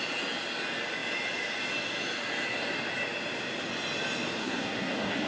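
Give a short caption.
Double-stack intermodal freight train rolling past.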